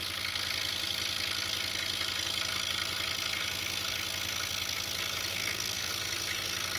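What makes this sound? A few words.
scroll saw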